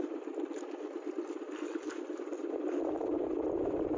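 Small single-cylinder boat engine running with a fast, even putter, growing louder toward the end, with a low rumble joining about three seconds in.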